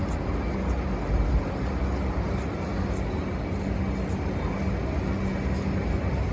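Steady low city background noise: distant traffic with a faint low hum, and a small swell about a second in.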